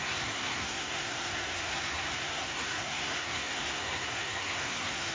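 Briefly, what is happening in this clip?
Rain falling steadily on banana plants: an even hiss that does not let up.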